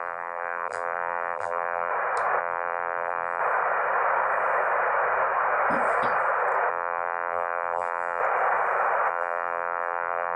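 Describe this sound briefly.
Hiss of an Icom IC-R71E shortwave receiver's audio on the 20 m band, fed through a bhi NEIM1031 DSP noise-cancelling unit, with the treble and bass cut off.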